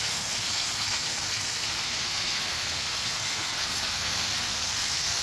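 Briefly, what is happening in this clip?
Water pouring over a concrete dam spillway and crashing onto the rocks below: a steady, loud rushing of falling water.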